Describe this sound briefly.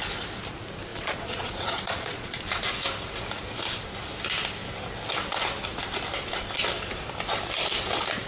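Paper sticker sheet and folded paper leaflet being handled and unfolded: soft, irregular rustling and crinkling with scattered sharp crackles.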